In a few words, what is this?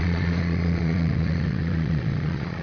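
motorcycle traffic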